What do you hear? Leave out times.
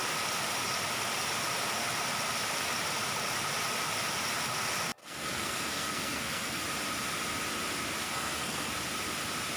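Waterfall water rushing steadily over rocks.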